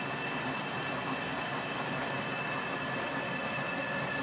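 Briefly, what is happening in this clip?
National Machine Tool key seat miller running, milling a keyway in one pass into a blind bore in mild steel.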